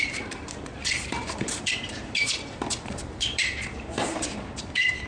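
Tennis rally on a hard court: a string of sharp pops as racquets strike the ball and the ball bounces, coming every half second to second, several with a short ringing ping from the strings.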